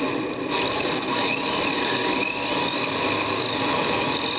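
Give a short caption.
Radio-controlled drift car's motor and drivetrain whining continuously, the pitch rising and falling again and again with the throttle, heard from a camera mounted on the car itself.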